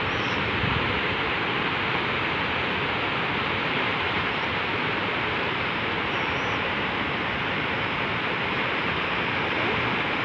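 Steady rush of water pouring over a concrete dam's overflow spillway, an even, unbroken noise of falling water.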